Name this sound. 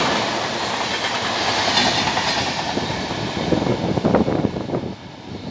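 passing train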